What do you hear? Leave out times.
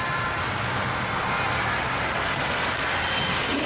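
A car drives up and pulls to a stop, its engine and tyres making a steady running noise.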